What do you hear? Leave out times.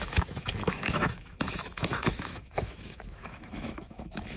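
Cardboard perfume box and its card insert being handled: scraping and rustling with many sharp clicks as the bottle is worked out of the insert.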